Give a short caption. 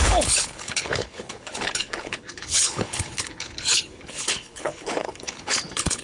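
Metal weapons and armour dropped one after another onto a growing pile: a long, busy run of clanks, clinks and clatters.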